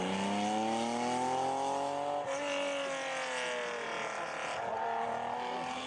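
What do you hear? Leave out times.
Porsche 911 RS 3.0 rally car's air-cooled flat-six engine driven hard, its note climbing in pitch again and again and dropping at each gear change and lift-off as the car passes.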